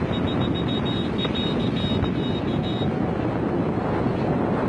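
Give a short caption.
Steady wind rushing over the microphone, mixed with road and engine noise, recorded from a vehicle moving at highway speed.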